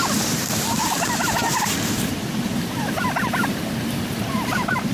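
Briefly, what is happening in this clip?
Heritage black turkeys gobbling.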